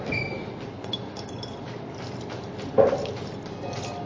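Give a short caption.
Chef's knife chopping green onions on a plastic cutting board: light scattered taps.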